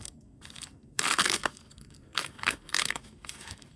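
Clear plastic bag crinkling and paper rustling as the hands handle it, in irregular bursts, the loudest a little over a second in.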